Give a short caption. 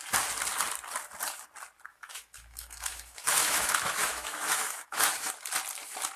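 Plastic courier mailer bag crinkling and rustling in the hands as it is opened, in irregular bursts with short pauses.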